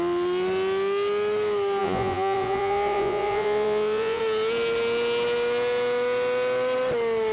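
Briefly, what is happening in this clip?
Racing superbike engine heard from an onboard camera, run hard on track.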